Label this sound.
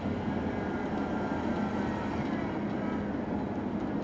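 mixer truck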